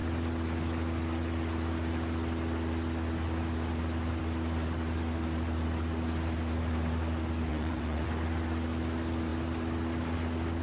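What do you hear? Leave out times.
Cessna 172's piston engine and propeller droning steadily in flight, with constant low tones under an even hiss.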